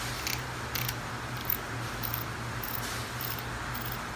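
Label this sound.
tattoo pen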